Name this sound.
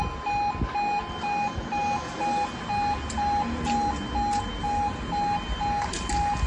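level crossing alarm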